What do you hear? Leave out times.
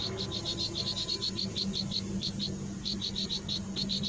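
Nestlings begging in the nest.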